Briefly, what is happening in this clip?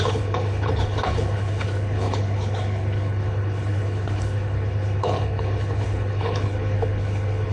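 Utensils and dishes clinking now and then as cooked mutton is served onto a ceramic plate, a few sharper knocks among them, over a steady low hum.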